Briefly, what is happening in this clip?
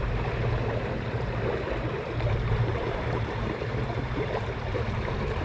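Shallow stream water flowing and trickling steadily around a wading angler.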